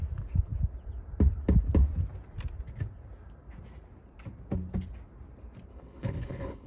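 Baby rabbits shuffling and hopping about in a wooden hutch with a wire-mesh floor: a scatter of light knocks and scratches, loudest in a quick cluster about one and a half to two seconds in.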